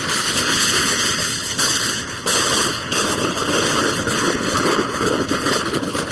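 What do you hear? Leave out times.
Aluminum foil crinkling and crackling as it is spread over a foil pan and pressed and folded down around the edges by hand.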